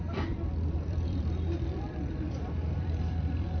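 A steady low hum with faint voices in the background, and a short click about half a second in.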